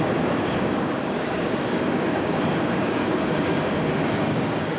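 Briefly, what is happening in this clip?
Freight train of tank cars and double-stack container cars rolling by: a steady noise of steel wheels on the rails.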